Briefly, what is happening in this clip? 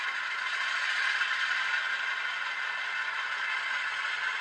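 Sound decoder of an HO-scale EMD E8 model diesel locomotive playing through the model's small speaker.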